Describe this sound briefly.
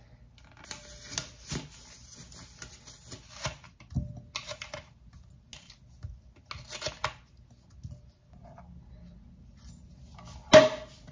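Plastic wrap crinkling and tearing, and ground beef being scraped off a foam meat tray into a glass mixing bowl.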